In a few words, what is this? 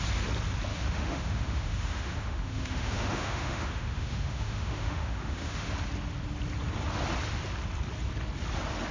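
waves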